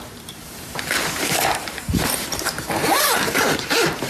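Zipper on a black nylon makeup-kit bag being pulled along in a run of short scratchy strokes, with a soft thump about two seconds in.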